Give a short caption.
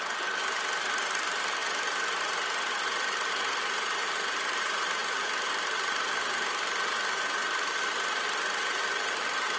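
A steady mechanical clatter with a constant high whine, like a small machine running.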